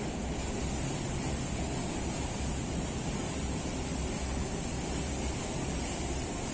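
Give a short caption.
Davis Falls in monsoon flood: a heavy torrent of water plunging into a rock gorge, giving a steady, unbroken rushing.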